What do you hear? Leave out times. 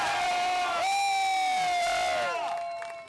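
Crowd cheering loudly.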